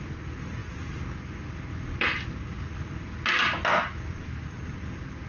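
A hard plastic polycarbonate chocolate mould struck by hand, three sharp knocks: one about halfway through, then two in quick succession. The mould is being knocked to release a bonbon still stuck in its cavity.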